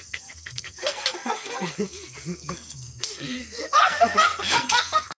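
Young men laughing, with a few short clicks in the first second; the laughter grows louder about four seconds in, then the sound cuts out abruptly near the end.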